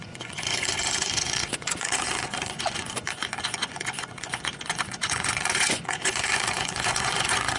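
Hand router plane paring wood from the floor of a rabbet: faint scraping strokes with small clicks, in runs of a second or two with short pauses between.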